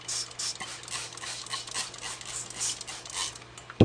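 Spray bottle of water and glycerine misting a sheet of craft card in short hissing squirts, about three a second. A brief thump about four seconds in.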